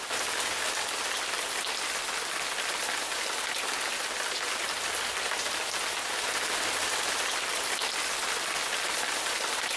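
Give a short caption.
Rain falling on a car's windshield and body, heard from inside the car: a steady hiss with scattered sharper ticks of single drops.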